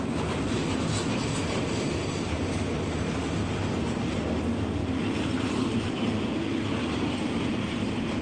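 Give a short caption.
Container freight train wagons rolling past at close range at a steady speed: a continuous rumble of steel wheels on rail with rhythmic clacking over rail joints.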